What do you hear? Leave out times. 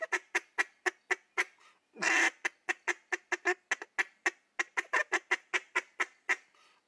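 Duck call blown in a feed call: runs of rapid clucks ("tukka-tukka, tikka-tikka") mixed with single cluck notes and quacks, in groups broken by short pauses.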